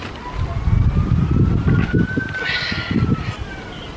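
Gusty wind buffeting the microphone in uneven low rumbles, with a faint, long high tone slowly rising in pitch behind it.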